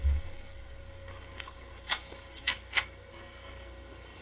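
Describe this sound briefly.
Chewing and biting crispy fried chicken.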